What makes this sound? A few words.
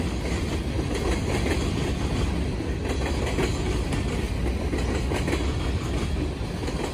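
freight train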